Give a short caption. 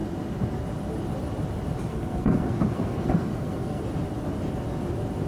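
Aerial firework shells bursting.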